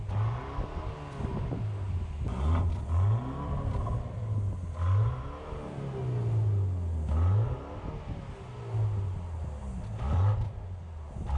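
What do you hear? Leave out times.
BMW X1 M35i's B48 2.0-litre turbocharged four-cylinder revved repeatedly from standstill, heard at the exhaust tips, in a string of rising and falling blips, some quick and some held longer. It has a quite muted sound, and a soft rev limit caps the revs while parked.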